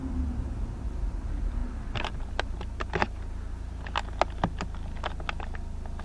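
Car driving: a steady low road and engine rumble, with a scatter of short, sharp clicks at irregular intervals from about two seconds in.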